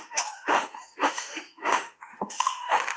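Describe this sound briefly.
Block ice coated in matcha powder being chewed with closed mouth.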